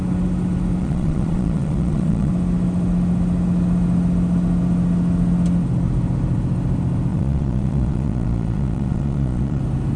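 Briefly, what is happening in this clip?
Semi-truck diesel engine running under engine braking on a 6% downgrade, heard from inside the cab over road noise.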